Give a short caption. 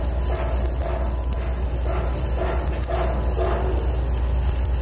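Stick (shielded metal arc) welding arc of a 1/8-inch 7018 electrode, Lincoln Excalibur, run at about 126 amps, burning steadily without a break.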